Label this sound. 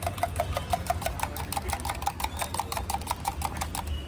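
metal utensil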